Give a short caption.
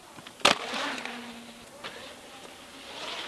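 Dirt scooter's air-filled tires rolling over concrete with a steady rolling noise, broken by four sharp knocks.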